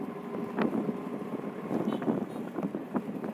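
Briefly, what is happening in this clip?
Auto-rickshaw riding along a road, heard from inside: engine and road noise with frequent irregular rattles and knocks, and wind buffeting the microphone.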